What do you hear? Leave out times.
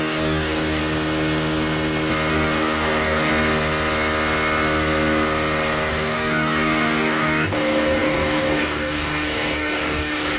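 Boat engine running steadily at cruising speed.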